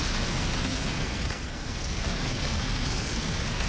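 Heavy rain falling on a vehicle's roof and windows, heard from inside the cabin, as a steady dense noise, with the vehicle's engine and road noise underneath.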